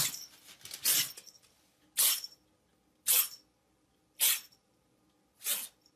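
Grey tabby kitten giving six short, breathy hissing puffs, about one a second.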